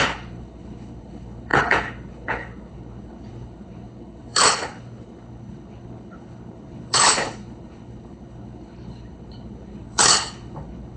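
Small glass prep bowls clinking against a glass mixing bowl as sauce ingredients are tipped in. About half a dozen short, sharp clinks come every couple of seconds.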